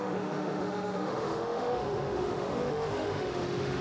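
Drag-racing SUV's engine under hard throttle as it launches and accelerates down the strip, its pitch climbing slowly, with two small drops along the way.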